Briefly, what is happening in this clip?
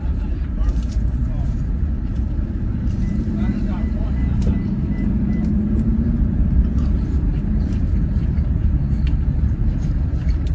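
Steady low rumble of a car idling, heard from inside the cabin.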